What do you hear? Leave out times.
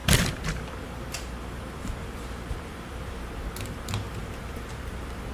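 Metal clicks and knocks of pliers and a Gresen hydraulic control valve being handled on a workbench during reassembly.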